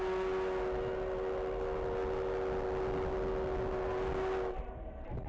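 Whistle of a 1920-built steam locomotive blowing one long, loud blast, a chord of several notes held steady, cutting off about four and a half seconds in.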